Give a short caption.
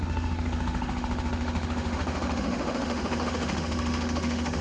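Light helicopter's engine and rotor drone heard inside the cabin, loud and steady.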